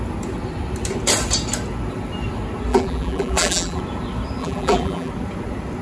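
About half a dozen sharp clicks and knocks of a tape measure and a pine 2x4 being handled on a miter saw's table, the loudest about three seconds in, over a steady low background noise. The saw is not running.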